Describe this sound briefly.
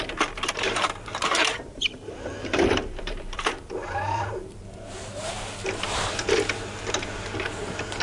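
Fur and cloth rustling and crackling as they are handled, with scattered small clicks.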